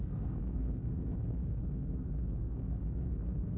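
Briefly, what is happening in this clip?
Car driving along a street, heard from inside the cabin: a loud, steady low rumble of road and engine noise.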